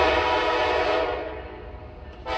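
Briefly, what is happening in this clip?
Norfolk Southern diesel freight locomotive's air horn sounding the grade-crossing signal: two long blasts, a short one and a final long one, over the steady low rumble of the approaching locomotives.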